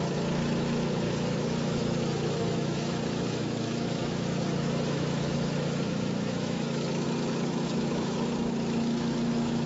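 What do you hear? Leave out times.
Engine of a tracked remote-controlled brush mower running steadily while it mows through tall weeds and brush.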